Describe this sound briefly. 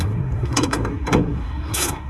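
Socket ratchet clicking in uneven runs of strokes as a nut and bolt are tightened on a rubber exhaust hanger, with a wrench holding the other side.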